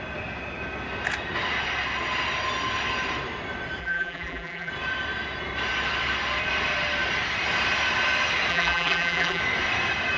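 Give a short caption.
Passenger cars backing slowly around a curved steel trestle, their wheel flanges squealing in several held high tones that swell and fade over a steady rumble of the wheels, with a few sharp clicks.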